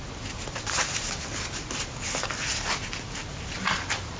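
Hand-sewing book signatures: black linen thread drawn through the folds of Stonehenge paper, with irregular rustling and scraping of the paper and a sharp tap about three and a half seconds in.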